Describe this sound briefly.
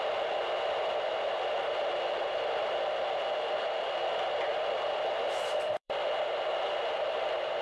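Loud, steady hiss of static from the speaker of a Realistic FM cordless monitor receiver.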